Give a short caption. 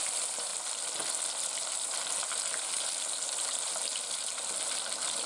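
A whole oniokoze (devil stinger) fish deep-frying in a pot of hot oil: steady sizzling and bubbling, with many fine crackles.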